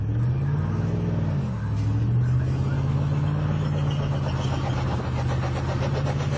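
A car engine revving up, dipping briefly about one and a half seconds in, then held at steady high revs for several seconds.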